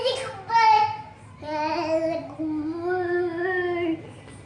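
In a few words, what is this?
child singing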